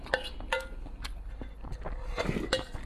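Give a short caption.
A wooden spoon scraping and knocking against a gold-coloured metal bowl while scooping fried rice.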